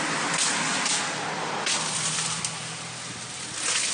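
Two sharp clicks about a second and a quarter apart over a faint, low, steady hum.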